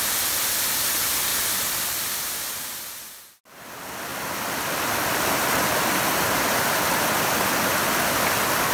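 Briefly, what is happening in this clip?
Steady rushing spray of a waterfall pouring down a mossy cliff.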